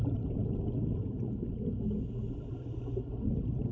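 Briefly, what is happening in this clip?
Scuba diver breathing through a regulator underwater.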